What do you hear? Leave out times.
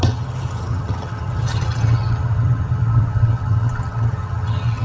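Light clicks of a plastic funnel and measuring cup knocking against a plastic bottle as liquid Castile soap is poured through the funnel.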